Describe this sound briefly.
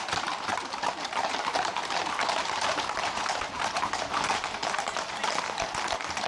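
Many horses' hooves clip-clopping at once, a dense irregular clatter of hoof strikes.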